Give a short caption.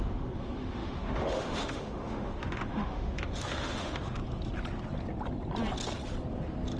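A hooked striped bass thrashing at the surface beside a boat as it is landed by hand: several short bursts of splashing over a steady low rumble.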